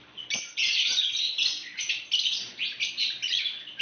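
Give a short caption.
Several lovebirds chattering, a dense high-pitched chirping and squawking in long runs broken by brief pauses.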